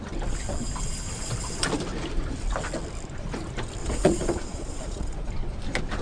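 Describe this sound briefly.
Small boat drifting on choppy water: water slapping and sloshing against the hull, with low wind rumble on the microphone and a few faint knocks.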